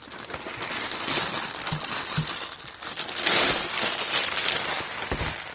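Thin HDPE plastic bag crinkling and rustling as it is pulled off a boombox, loudest about halfway through. A few soft knocks from handling are heard.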